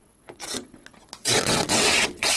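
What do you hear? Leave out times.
Protective plastic film being peeled off an acrylic diffusion panel. After a quiet stretch come a few short scratchy tears.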